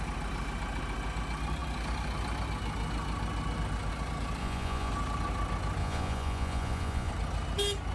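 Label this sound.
backhoe loader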